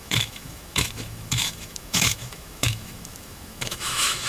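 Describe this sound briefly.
Cheetos crunching and crackling as they are crushed under high-heeled sandals on a hard floor.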